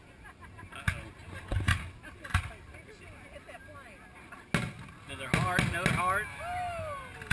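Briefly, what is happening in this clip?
Aerial firework shells bursting overhead. Sharp booms come at irregular intervals, about twenty in all.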